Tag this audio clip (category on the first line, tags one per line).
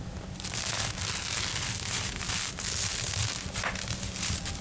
Sound effects > Natural elements and explosions
FR-AV2
halloween
NT5
Rode
spider-web
spooky
Tascam
web
webbing